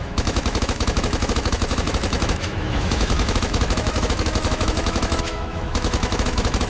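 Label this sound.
gunfire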